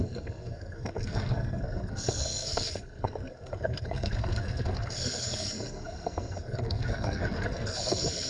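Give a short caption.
Scuba diver breathing underwater through a regulator.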